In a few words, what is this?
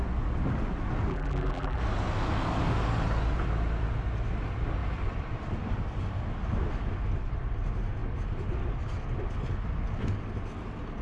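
car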